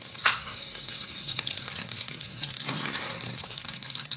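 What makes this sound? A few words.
frying oil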